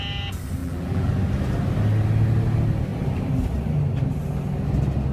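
Low, steady rumble of a vehicle travelling along a road, heard from inside, growing louder about half a second in. A brief high tone sounds at the very start, followed by a short hiss.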